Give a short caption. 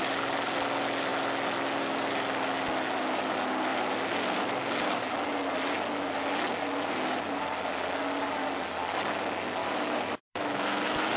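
Mud-bogging buggy's engine running hard under load as its big tires churn through deep mud, throwing mud.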